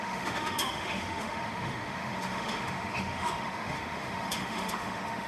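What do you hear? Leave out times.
Fimer RT12 monobloc wine-bottle filler and corker running with a steady hum and whine.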